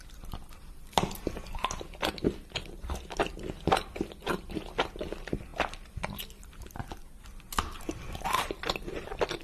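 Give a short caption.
Close-miked biting and chewing of solid chocolate.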